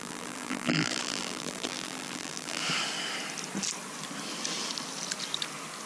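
A loud, short sniff close to the microphone about a second in, followed by faint clicks and rustling.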